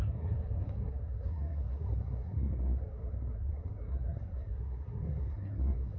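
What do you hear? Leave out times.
Steady low rumble of a high-speed train running at speed, heard from inside the passenger car, with a few faint ticks.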